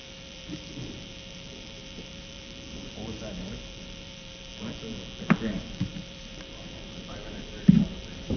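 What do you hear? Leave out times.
Steady electrical hum from the sound system, with faint murmured voices and a few knocks.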